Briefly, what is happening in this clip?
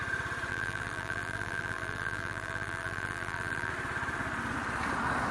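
Motorcycle engine running steadily while riding along the road, with a steady high whine over the low engine rumble.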